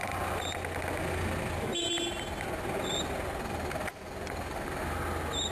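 Outdoor street ambience with vehicle traffic and a low steady hum, with a few short high chirps.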